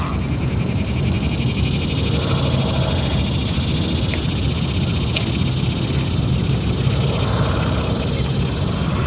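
Late-summer salt-marsh ambience: a steady high-pitched insect chorus with a fast pulsing trill beneath it, over a low rumble.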